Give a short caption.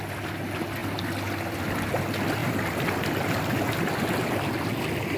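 Hot tub jets running: churning, bubbling water over a steady low hum from the pump.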